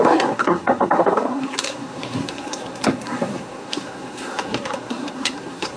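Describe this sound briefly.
A small screwdriver undoing a screw in the plastic end cap of a fluorescent light fixture.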